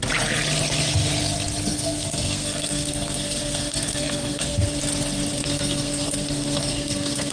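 Small battery-powered tabletop succulent fountain switched on and running: water trickling steadily over its resin rock, with a steady low pump hum and scattered small drips.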